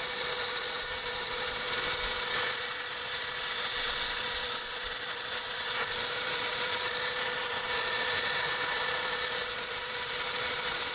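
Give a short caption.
CNC machine spindle running steadily with a high whine while counterboring holes in an 8 mm metal plate for metal screws.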